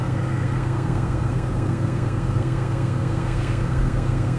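Steady low hum of background noise, unchanging throughout, with a soft thump about four seconds in.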